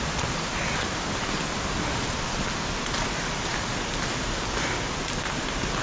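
Footsteps crunching on a gravel and stone trail, a scatter of short sharp steps over a steady rushing background noise.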